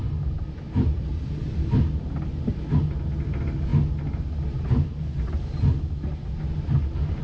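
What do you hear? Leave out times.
Pennsylvania Railroad #331 steam locomotive running along the track, heard from its front end: a steady low rumble of wheels on rail with irregular clicks and knocks.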